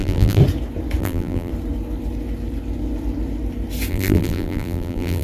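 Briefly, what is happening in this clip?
A plastic seasoning jar being opened and handled: its cap comes off and a few scattered clicks, knocks and light rustles follow, over a steady low hum.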